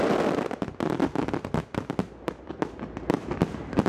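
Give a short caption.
Fireworks display: a rapid, continuous barrage of bangs and crackles from aerial bursts.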